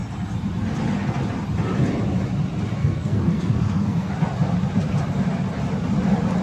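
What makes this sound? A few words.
light rail train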